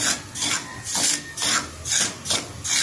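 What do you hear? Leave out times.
Spatula scraping and stirring dry-roasted semolina in a pan.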